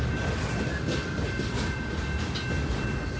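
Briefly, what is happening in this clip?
Double-stack intermodal freight train rolling past close by: a steady rumble of wheels with clacking over the rail joints.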